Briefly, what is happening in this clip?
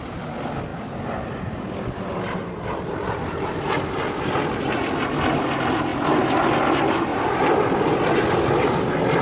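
An aircraft passing over.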